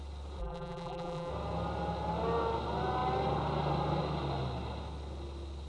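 Car engine running as the car drives slowly through a slalom course. The note rises a little and swells midway, then fades as the car moves away, over a steady low hum.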